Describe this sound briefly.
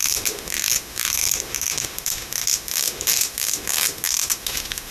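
Hairdressing scissors snipping close to the microphone: quick runs of crisp snips with short pauses between them.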